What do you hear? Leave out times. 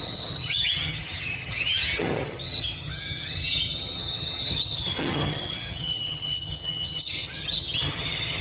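Many Yorkshire canaries chirping and singing, with high trills throughout.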